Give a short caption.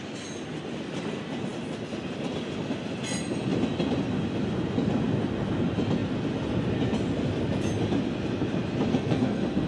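Double-stack intermodal container train rolling past, its steel wheels making a steady rolling noise on the rails, with occasional sharp wheel clicks.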